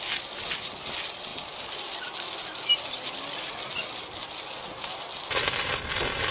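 A large 100 cm colour sparkler burning with a fizzing hiss and scattered crackles. About five and a half seconds in, the sound changes abruptly to a steadier, more even hiss.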